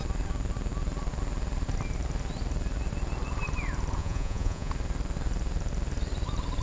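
Steady low outdoor rumble with a few faint bird calls, one a short falling whistle about three and a half seconds in.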